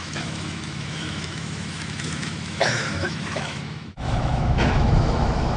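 Concrete mixer truck's diesel engine running steadily under a hiss of outdoor noise; the sound changes abruptly about four seconds in.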